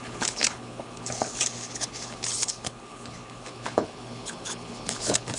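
Trading cards and a clear plastic card holder being handled on a table: light scattered clicks, taps and papery rustles of card stock and hard plastic.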